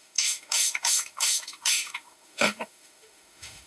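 A paper towel wiping wet ink off a plastic stencil: a quick run of short rubbing strokes, then one sharp tap about two and a half seconds in as the stencil knocks against the work surface.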